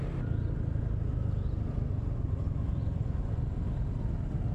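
Motorcycle engine running at a steady speed while riding, a continuous low rumble with road noise.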